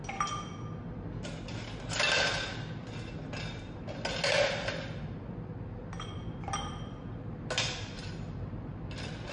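Ice cubes dropped one by one with tongs into a stainless steel mixing tin, each landing as a separate clink with a short ring, the two loudest about two and a half and four and a half seconds in.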